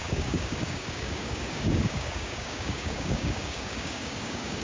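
Steady hurricane rain falling, with two brief low rumbles about two and three and a half seconds in.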